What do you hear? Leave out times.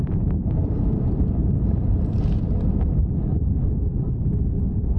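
Loud, steady rumble inside the cabin of an Airbus A321 on its landing roll.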